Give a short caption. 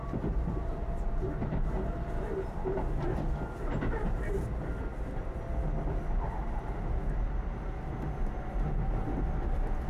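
Keisei AE100 electric train running, heard from inside a passenger car: a steady rumble of wheels on rail with clicks at rail joints.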